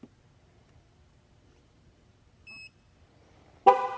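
A TPMS tool gives one short high beep as it triggers the left front tyre pressure sensor. Near the end, the GMC Yukon's horn sounds one loud short chirp that fades away: the vehicle's signal that it has accepted and learned the sensor.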